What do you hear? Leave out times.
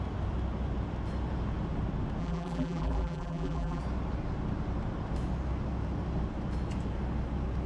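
Semi truck's diesel engine running with a steady low rumble, heard from inside the cab as the truck rolls slowly across a lot.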